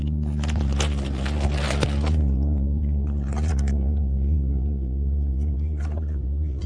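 Outdoor air-conditioning condenser unit running with a steady low machine hum. Crunching and scraping handling noises come over it for the first couple of seconds and again briefly after about three seconds.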